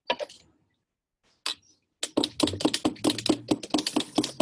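A metal spoon clinking against a ceramic mug as coffee is stirred: a couple of single clicks, then from about two seconds in a fast, continuous run of light clinks.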